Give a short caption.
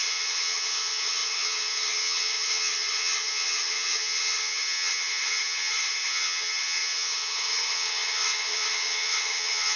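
Handheld rotary tool running at high speed with a steady whine, its bit grinding into carved wood to round over the edges.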